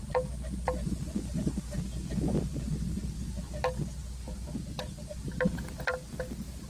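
Wind rumbling on the microphone in open country, with a handful of sharp, irregular knocks, each ringing briefly at a single low pitch.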